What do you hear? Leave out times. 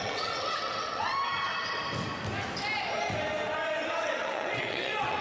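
Basketball game sounds in a gym: a ball bouncing on a hardwood court amid the voices of players and spectators, echoing in a large hall.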